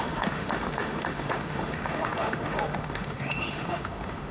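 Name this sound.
players shouting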